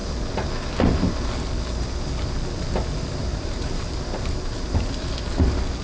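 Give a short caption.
Rice cooking in an enamelled cast-iron pot on a gas stove: a steady soft sizzling hiss, with about five light knocks of a wooden spatula against the pot as the bean-sprout rice is mixed before it rests.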